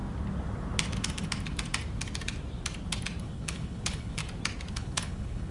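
Rapid typing on a laptop keyboard: an irregular run of about twenty quick keystrokes that starts about half a second in and stops shortly before the end, over a low steady room hum.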